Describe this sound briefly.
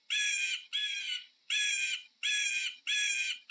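Eagle calling.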